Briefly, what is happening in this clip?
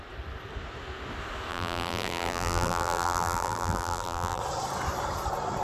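A car driving past on the road.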